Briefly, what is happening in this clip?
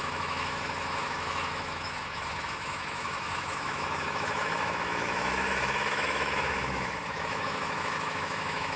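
Piper Super Cub's piston engine and propeller running in flight, heard from outside the airframe with heavy wind rush. The engine note swells and sags in pitch a few times.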